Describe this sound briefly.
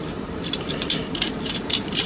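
Hard plastic parts of a Transformers Robots in Disguise Optimus Prime toy clicking and scraping as it is transformed by hand. The clicks come irregularly, with a few sharper snaps.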